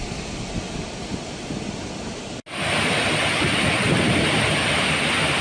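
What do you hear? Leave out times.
Wind rushing over the microphone outdoors, a steady noise with occasional low buffeting thumps.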